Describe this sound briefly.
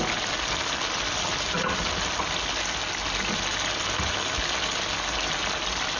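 Chicken and potatoes sizzling steadily in a pan, with a few short knocks and clatters as carrot slices are dropped in.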